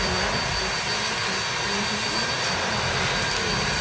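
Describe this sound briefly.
Ex-Canadian National 0-6-0 steam locomotive standing under steam: a steady hiss and low rumble of the working engine, with a faint thin high tone throughout.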